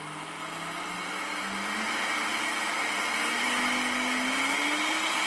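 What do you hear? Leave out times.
Vitamix Professional Series blender switched on with a click.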